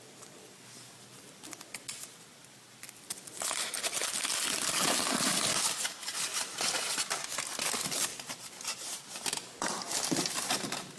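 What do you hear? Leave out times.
The wrapper of a chocolate surprise egg being torn open and crinkled.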